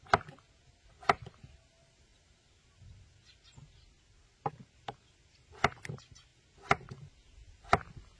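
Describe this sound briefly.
Knife chopping on a cutting board: about a dozen single, sharp strokes at an uneven pace, some close together.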